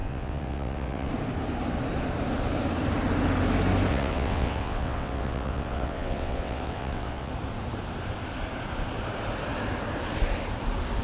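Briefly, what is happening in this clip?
Vehicles passing on a wet street, tyres hissing on the wet road over engine noise.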